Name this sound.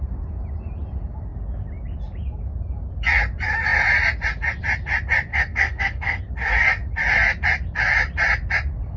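chicken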